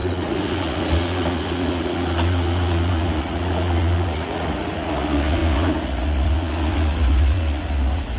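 A road vehicle's engine running close by with a steady low drone, its pitch sinking slightly about halfway through.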